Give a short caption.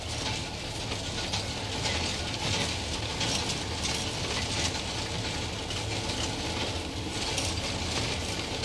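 Passenger train running at speed, heard inside the carriage: a steady low rumble with light rattling and the clicking of wheels over the rail joints.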